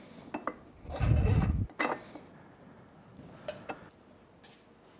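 Prop shaft and bearing carrier of a Mercury 40 HP two-stroke outboard being pushed into the lower-unit gear housing: a few light metal clinks and a short rubbing sound a little over a second in.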